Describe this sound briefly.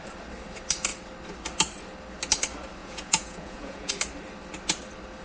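Sharp metallic clicks in short irregular clusters: a hand ratchet being worked on bolts at the top of a Hyundai Elantra engine during reassembly.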